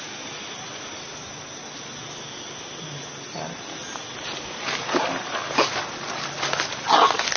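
Steady high-pitched insect drone from the forest, with a few short clicks in the second half and a brief louder noise about six and a half seconds in.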